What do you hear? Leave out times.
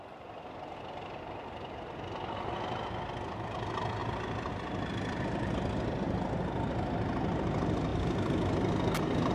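Steam locomotive 60019 Bittern, a three-cylinder LNER A4 Pacific, working a passenger train across a railway bridge.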